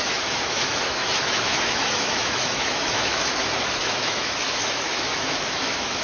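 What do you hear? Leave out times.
Torrential downpour: heavy rain falling steadily as a dense, even hiss that never lets up.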